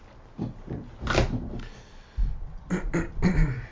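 Short breathy mouth sounds and low pops close on a microphone with a pop filter, a few separate bursts, with the start of a spoken word near the end.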